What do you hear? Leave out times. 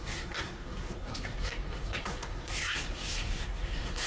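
A door being opened, with a few soft scuffing footsteps in slide sandals.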